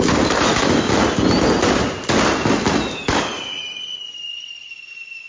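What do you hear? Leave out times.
Mixed firecrackers going off on a street.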